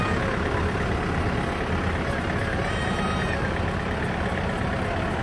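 Farm tractor engine running steadily, a low, even rumble.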